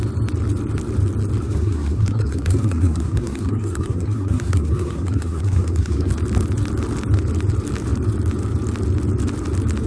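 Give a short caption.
Wind buffeting the microphone on a moving bicycle, a loud steady low rumble.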